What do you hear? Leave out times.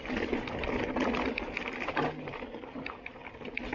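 Mountain bike rolling down a rough dirt trail: tyres running over dirt and stones while the bike rattles over the bumps, with fast mechanical ticking throughout.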